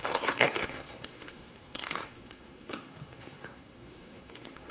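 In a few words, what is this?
plastic packaging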